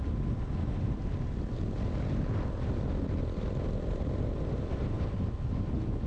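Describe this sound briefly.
Steady wind rush on the microphone of a motorcycle riding at road speed, with a faint steady whine underneath.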